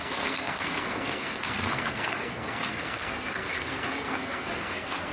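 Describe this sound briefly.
Water falling and splashing steadily from a turning water wheel fed at its top, with a few short sharp clicks over the rush.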